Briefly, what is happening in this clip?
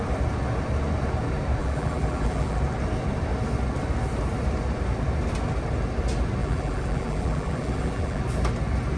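Solaris Urbino 18 articulated city bus driving, heard from the driver's seat: a steady low engine and road rumble.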